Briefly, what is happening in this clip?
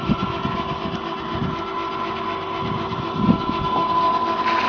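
Electric mini crane's winch motor running with a steady whine.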